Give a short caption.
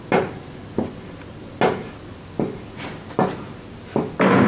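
Wooden axe handle being knocked down into the eye of a steel axe head held in a vise, to fit it.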